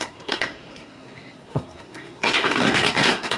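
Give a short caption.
Tarot cards being shuffled by hand: a few light snaps.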